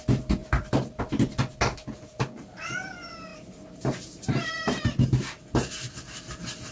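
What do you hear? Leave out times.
Irregular knocks and taps of hand work.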